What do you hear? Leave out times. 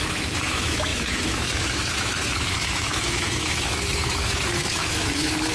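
Rain falling onto a flooded paved walkway, drops hitting the standing water with a steady hiss and many small ticks.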